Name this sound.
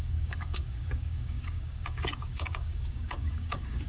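hand tool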